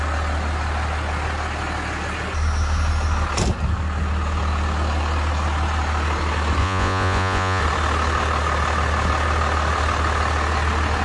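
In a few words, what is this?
diesel engine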